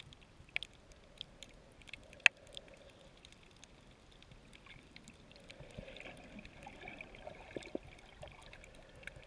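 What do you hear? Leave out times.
Underwater sound over a shallow coral reef.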